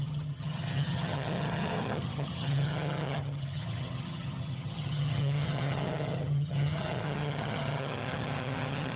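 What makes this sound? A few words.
car engine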